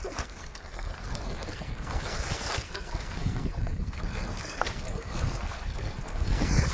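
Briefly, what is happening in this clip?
Gusting wind on the microphone, with floodwater lapping around a small boat as it drifts along.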